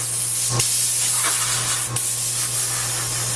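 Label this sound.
compressed air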